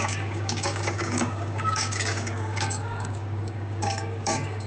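Hand washing and squeezing seedless tamarind in water in a steel bowl: a few irregular light metallic clinks against the bowl with small wet sounds, over a steady low hum.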